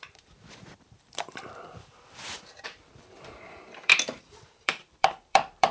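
Light clicks and handling noise from a piston ring clamp around the piston of a Stuart P10 steam engine. Then, from about four seconds in, a steady run of taps, about three to four a second, as a wooden handle knocks the oiled piston down through the clamp into the cylinder bore.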